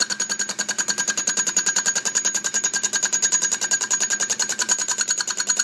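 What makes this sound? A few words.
lathe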